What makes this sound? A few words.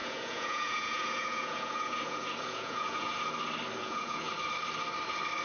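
bandsaw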